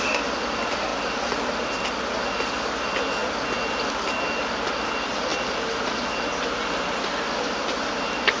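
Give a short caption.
Heavy recovery machinery running steadily.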